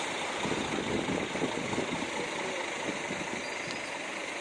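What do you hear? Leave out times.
Diesel coach engines running in a bus yard.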